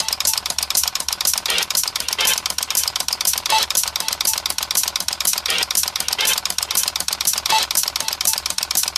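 Gakken flip clock's plastic number flaps clattering over in a rapid, steady run of clicks as the clock fast-advances its displayed time.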